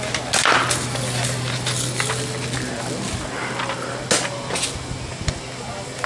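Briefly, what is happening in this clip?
BB guns firing on a range.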